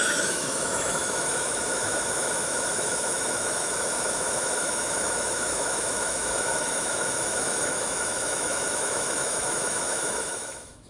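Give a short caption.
Roundhouse Lady Anne live steam model locomotive running up close.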